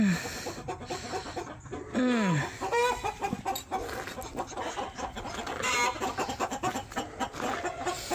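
Chickens clucking in a few separate calls, some falling in pitch, with light rustling and clicks in between.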